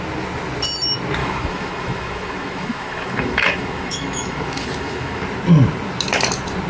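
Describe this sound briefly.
Scattered metallic clicks, clinks and knocks of hand tools, bolts and parts being handled on a scooter engine during reassembly.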